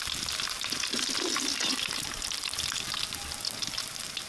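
Hot oil sizzling in a metal pan, a steady hiss studded with many sharp crackles and pops, easing off a little after about two seconds.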